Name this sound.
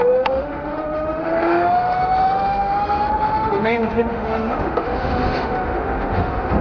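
vehicle motor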